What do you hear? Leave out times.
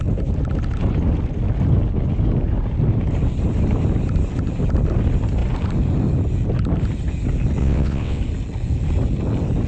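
Wind buffeting a GoPro Hero 7's microphone over the rumble of a Giant Trance X 29 mountain bike's tyres on a rough trail descent at speed.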